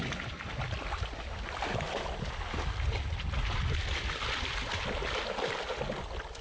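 Wind buffeting the microphone, heard as an uneven low rumble over a steady hiss, with scattered clicks and rustles.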